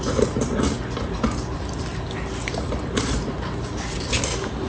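Husky gnawing on a hard white chew treat: faint, irregular clicks and scrapes of teeth on the chew.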